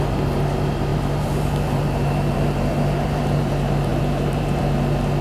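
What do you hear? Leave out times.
Steady low hum over a faint even hiss, unchanging throughout, the background noise of the recording setup.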